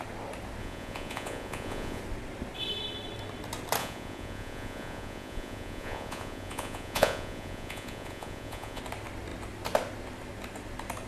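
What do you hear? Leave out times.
Typing on a computer keyboard: irregular bursts of keystrokes with short pauses between them, over a steady low hum.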